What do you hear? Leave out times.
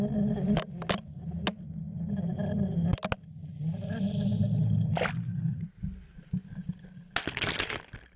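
Underwater action camera in its waterproof housing being reeled up from a shingle seabed on a fishing line.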